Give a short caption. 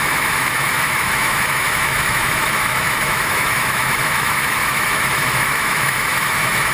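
Loud rush of freefall wind buffeting a helmet-mounted camera's microphone.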